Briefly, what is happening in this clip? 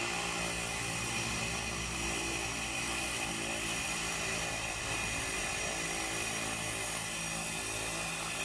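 Cessna Caravan's PT6A turboprop engine running at ground idle, its propeller turning: a steady drone under a high turbine whine.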